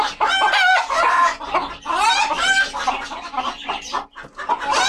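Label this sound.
chicken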